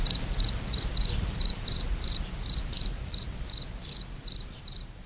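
Cricket chirping in an even rhythm, about three short chirps a second, over a low background hiss. It fades out toward the end.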